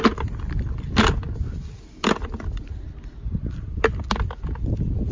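Walnuts dropped one at a time into a plastic bucket: about half a dozen sharp, hollow knocks at irregular intervals.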